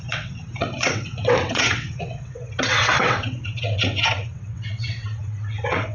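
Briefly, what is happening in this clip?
Small metal clicks and clinks as the steel plates and retaining ring of an automatic transmission's C2 clutch pack are worked out of the clutch drum by hand, over a steady low hum.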